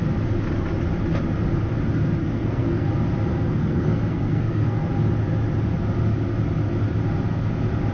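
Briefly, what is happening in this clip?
Cabin noise of a Boeing 777-300ER heard from a window seat: its GE90 engines and airflow make a loud, steady drone, with a strong low hum and a faint steady whine above it.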